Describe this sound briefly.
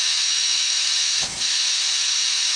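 Milling machine spindle running a 1/8-inch end mill through 316 stainless steel plate: a steady, high-pitched whine and hiss of the cut.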